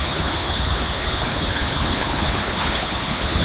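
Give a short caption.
Hurricane-force wind gusting through palms and trees with a steady hiss of rain, gusts buffeting the microphone with a low rumble.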